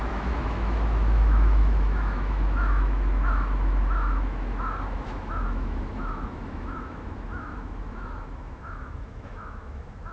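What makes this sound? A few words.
crow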